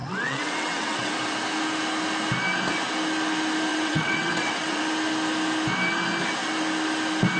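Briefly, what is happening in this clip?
Altus AL 767 7.2 V cordless handheld vacuum cleaner, switched on after a few handling knocks. Its motor spins up with a rising whine to a steady high whine over a rush of air, dipping briefly in pitch a few times.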